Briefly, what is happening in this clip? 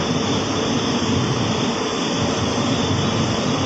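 Automatic car wash equipment heard from inside the car: a loud, steady rushing of water spray and machinery.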